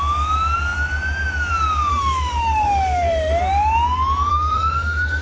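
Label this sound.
siren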